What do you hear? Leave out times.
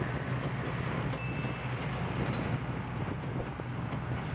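Engine of an old car running steadily at low revs, a constant low hum.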